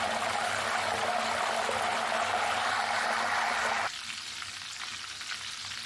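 Raw banana slices deep-frying in hot oil in a steel kadhai, crackling loudly from the salted water just dribbled into the oil. About four seconds in, the crackling drops suddenly to a quieter, steady sizzle.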